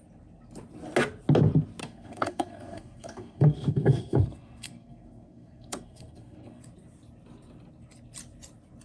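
Sewing scissors snipping thread and fabric, with handling clatter. The loudest snips and knocks come in two short clusters, about one and three and a half seconds in, followed by a few light single clicks.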